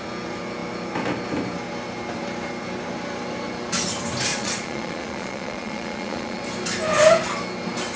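A kitchen utensil scraping and knocking inside a stainless steel saucepan of potatoes during mashing, in a few short bursts with the loudest about seven seconds in, over a steady background hum.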